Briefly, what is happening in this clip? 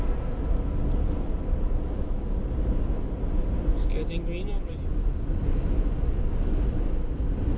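Steady low rumble of a car's engine and tyres on the highway, heard from inside the cabin.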